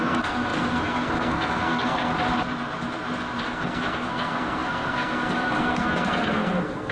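A large commercial stand mixer runs steadily as it kneads a stiff bread dough, giving a held motor whine with some mechanical clatter. Near the end the motor's pitch falls as it winds down.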